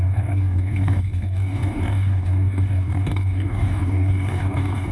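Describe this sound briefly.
Loud, steady low rumble of wind buffeting and road vibration on a seat-post-mounted GoPro Hero 2 as the bicycle rolls along.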